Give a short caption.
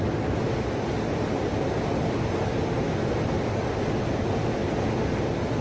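A steady, even rushing noise, like wind or surf, with no distinct events in it.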